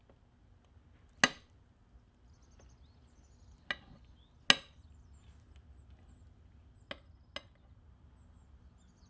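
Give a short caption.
Cutlery clinking and knocking against dishes in six separate strikes.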